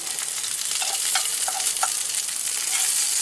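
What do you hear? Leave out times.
Fluke (summer flounder) fillets sizzling steadily as they fry in butter in a cast-iron skillet.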